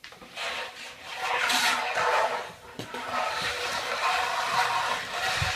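Vacuum cleaner wand and floor nozzle pushed and dragged across ceramic floor tiles: an uneven rough scraping that starts about half a second in, breaks briefly halfway and stops just before the end.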